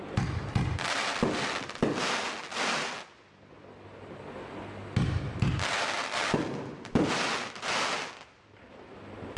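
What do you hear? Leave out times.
Boom Wow Vampire Bride 500-gram, 14-shot consumer firework cake firing.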